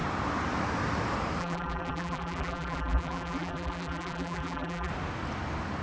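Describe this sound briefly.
City street traffic.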